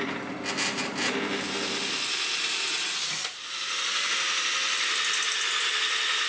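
A drill press running and drilling, then, after a sudden change about three and a half seconds in, a handheld power drill boring a hole through a thin steel cutter cut from a bandsaw blade, clamped to a wooden block.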